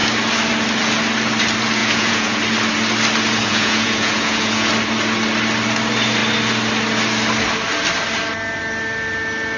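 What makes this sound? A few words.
baler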